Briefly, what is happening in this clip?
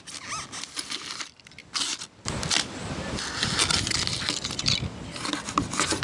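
Utility knife blade cutting through a block of polystyrene foam.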